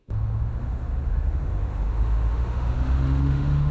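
Tram running with a steady low rumble and a low hum that rises slightly in pitch; it starts abruptly just after the beginning.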